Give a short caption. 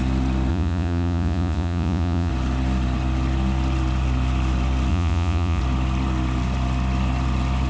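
Motorboat engine running steadily with a low, even hum, holding the same speed throughout.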